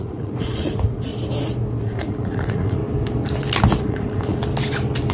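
A knife cutting through plastic shrink wrap around cardboard punch boards: scattered scratching and crinkling crackles, coming thicker about three and a half seconds in.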